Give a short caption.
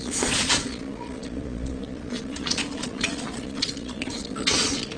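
Close-up wet eating sounds of braised chicken drumsticks eaten by hand: many sharp lip smacks and sucking clicks, meat tearing and chewing, over a steady low hum.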